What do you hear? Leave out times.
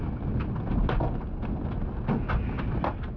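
Large hailstones striking a car's roof and windscreen, heard from inside the cabin.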